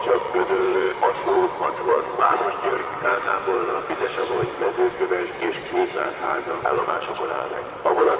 Budapest, Kerepesi út, Hungary - Keleti Railway Station - Interior Acoustics Pt. 03
A soundwalk inside the Keleti Railway Station highlighting the extraordinary architectural acoustics of this massive structure. This recordings were originally taken while waiting for the Budapest --> Belgrade night connection. Recorded using Zoom H2n field recorder using the Mid-Side microhone formation.